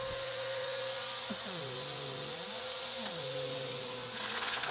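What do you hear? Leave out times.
Bissell AeroSwift vacuum cleaner running with a steady motor whine over rushing air.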